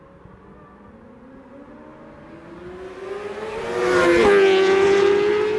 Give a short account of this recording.
Gold Cup 2020 ... 600 odd and 600 evens pratices ... Memorial Out ... Olympus LS14 integral mics ... real time as such so gaps prior and during the events ...